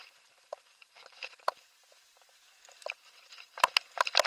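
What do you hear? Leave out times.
Irregular rattling and knocking from a moving camera and its mount jolted over a rough dirt trail.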